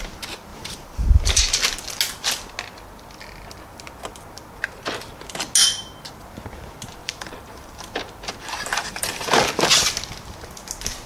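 Workshop handling noise: small metal parts and tools clattering and clinking as they are picked up and moved, with a dull thump about a second in and a sharp ringing metallic clink about five and a half seconds in.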